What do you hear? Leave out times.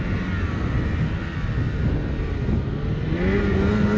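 2016 Polaris RMK Axys 800 two-stroke twin snowmobile engine, revved up and down again and again as the sled is ridden through snow.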